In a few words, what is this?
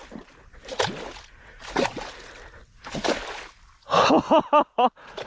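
breathing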